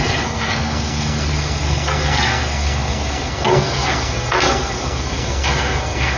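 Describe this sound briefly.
Thin-sliced ribeye and onions sizzling on a flat-top gas griddle. A metal spatula and scraper clack and scrape on the hot plate as they chop and turn the meat: a few sharp strikes early on.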